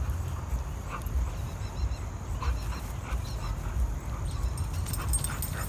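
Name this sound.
dog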